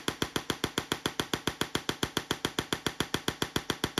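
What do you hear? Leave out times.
Tesla coil sparks discharging in a rapid, evenly spaced train of sharp snapping cracks that keeps a steady rhythm and level throughout.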